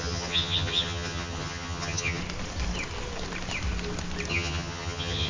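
Forest birds chirping: scattered short high chirps and a few quick downward-sweeping calls, over a loud, uneven low rumble.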